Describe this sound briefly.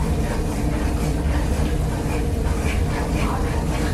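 A wooden spoon stirring and scraping a flour roux in a frying pan on a stove, in many small strokes over a steady low hum.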